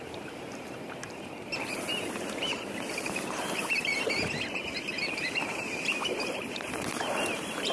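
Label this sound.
bird flock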